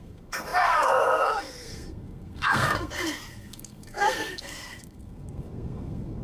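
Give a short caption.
A woman crying out and groaning in labour pain, in short strained bursts with gasping breaths between.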